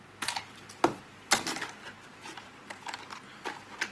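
Scattered clicks and taps of action-camera accessories and their packaging being handled on a table, the two sharpest a little after a second in and about half a second later.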